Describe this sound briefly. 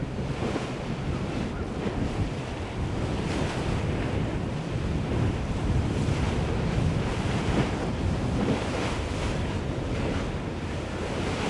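Large motor yacht running through choppy water.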